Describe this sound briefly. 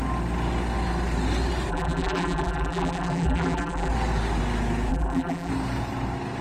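Hydraulic excavator's diesel engine running under load as the machine swings and digs, with a hydraulic whine that rises and falls in pitch. Several sharp clunks of the bucket and soil.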